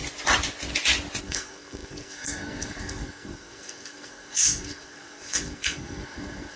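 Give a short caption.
Red Play-Doh being squeezed and kneaded between the fingers: scattered short sticky clicks and squishes.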